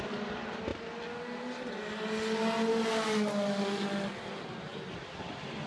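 Racing car engine at high revs passing the trackside, its note rising as it approaches, loudest about three seconds in, then dropping away as it goes past. A single knock sounds just under a second in.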